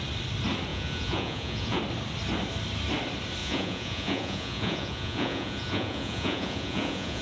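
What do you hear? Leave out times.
Durango & Silverton K-28 2-8-2 steam locomotive No. 473 working a train.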